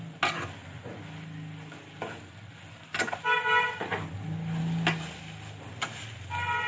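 A steel spoon scrapes and knocks against a steel kadai while boiled potato fry is stirred over the heat, with a light sizzle. There are sharp clacks every second or so. Two short horn toots sound in the background, about three and six seconds in.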